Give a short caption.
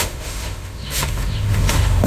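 A chair being moved and set down: light scrapes and clicks of handling.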